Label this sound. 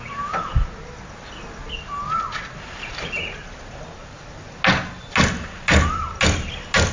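hammer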